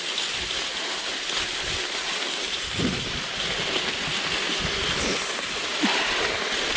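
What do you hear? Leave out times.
Rossignol Evo cross-country skis sliding over a groomed, crusty snow track, giving a steady scraping hiss. A few short knocks come through.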